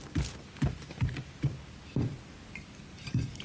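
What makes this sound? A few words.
dishes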